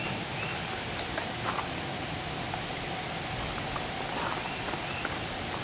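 Steady outdoor hiss with faint scattered ticks as a small paintbrush dabs melted wax over the spawn holes of a shiitake log.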